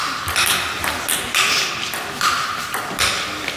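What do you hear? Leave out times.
Table tennis ball clicking sharply and repeatedly off bats, table and floor, each click echoing in a large sports hall.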